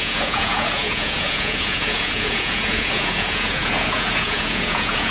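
Bathroom sink tap turned on and running steadily, water splashing into the basin as a pair of waterproof hair clippers is rinsed under the stream.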